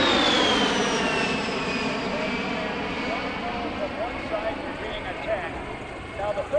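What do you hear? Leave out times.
A-10 Thunderbolt II's twin TF34 turbofan engines on a low pass.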